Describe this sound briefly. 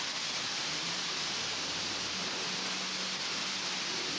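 Mark VII Aquajet GT-98 rollover car wash working over a pickup truck: a steady rushing hiss with a faint low hum underneath.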